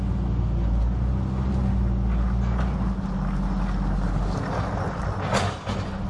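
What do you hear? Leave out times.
A steady low mechanical hum.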